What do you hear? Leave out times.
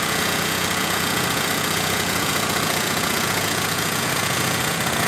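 KIMO 20V cordless reciprocating saw cutting through a 4x4 of lumber at full speed, the motor running without a break and the blade strokes making a fast, even rasp as it saws through the wood.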